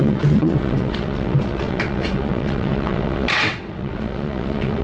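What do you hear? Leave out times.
A cardboard shipping box and its packed items being handled: scattered knocks, clicks and clatters.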